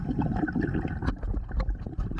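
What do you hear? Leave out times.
Scuba diver breathing through a regulator, heard underwater: exhaled bubbles gurgling past the microphone.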